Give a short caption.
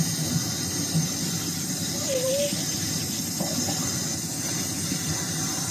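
Tap water running steadily into a stainless steel sink during a puppy's bath.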